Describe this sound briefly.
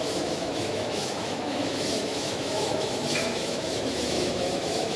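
Chalkboard eraser rubbed across a blackboard in steady, closely repeated strokes, wiping off chalk writing.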